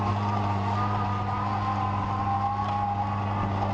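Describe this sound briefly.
Motor running steadily at a constant pitch.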